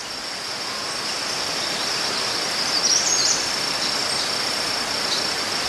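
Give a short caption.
Forest ambience fading in, dominated by a steady high insect drone.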